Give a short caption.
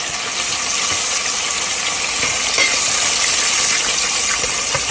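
Whitefish pieces dredged in flour sizzling in hot oil in a deep stainless steel pot.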